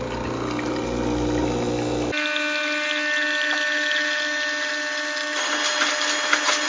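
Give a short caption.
Gevi espresso machine's pump buzzing steadily while liquid streams from the brew head into a glass mug.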